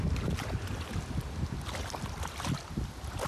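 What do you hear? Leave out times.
A hoe sliding and scraping through wet mud while a rice-paddy levee (畦) is plastered and smoothed flat, with a run of irregular wet slaps and squelches.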